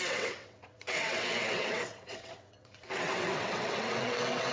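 Hand-held stick blender whizzing chickpeas, egg, garlic and curry powder into pakora batter in a beaker. It runs in bursts: it stops about half a second in, runs again for about a second, then starts again about three seconds in.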